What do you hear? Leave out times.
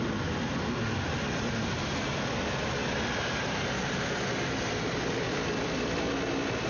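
Heavy truck's engine running loudly under power as the truck drives along the track, its pitch rising and falling, over a constant hiss.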